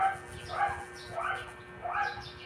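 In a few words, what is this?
dog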